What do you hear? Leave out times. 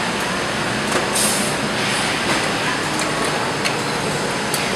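Steady, loud machinery noise of a dry-cleaning plant.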